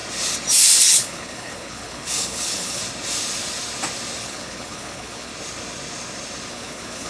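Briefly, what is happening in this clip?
Hose-fed industrial steam iron pressing a suit jacket.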